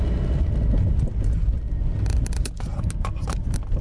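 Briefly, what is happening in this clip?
Car driving slowly along a street, heard from inside the cabin: a steady low engine and road rumble.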